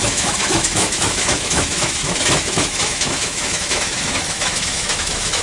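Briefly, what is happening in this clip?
Belt-driven jaw crusher running loaded with rock, a continuous machine din over dense, irregular knocks and cracks of stone being broken in its jaws.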